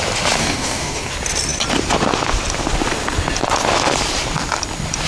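Irregular crunching and clicking of packed snow and ice as a person crouched on a frozen lake shifts about and handles ice-fishing tackle, with no steady rhythm.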